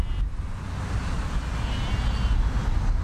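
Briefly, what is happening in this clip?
Wind buffeting the microphone with a heavy low rumble, over the faint sound of a steam train drawing closer in the distance.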